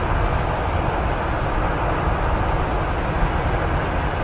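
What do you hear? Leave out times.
Steady rumbling industrial noise from a steel mill, with no breaks, strokes or clear tones.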